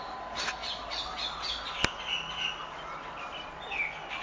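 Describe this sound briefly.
Birds singing faintly in the background, repeated runs of short chirps that climb in pitch.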